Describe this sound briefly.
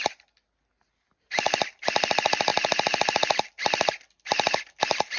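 Vasvarn UZI electric gel blaster, fitted with its silencer, firing on full auto.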